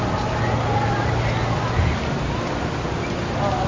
Rue du Dix Avril, Toulouse, France - Jolimont 03
ambience Parc
Captation : ZOOMH4n
France métropolitaine, France